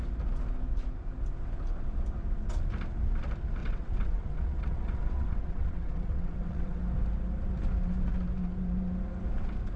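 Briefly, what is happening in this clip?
VDL Citea electric city bus driving, heard from inside: a steady low road and tyre rumble with humming tones that swell and fade as it moves.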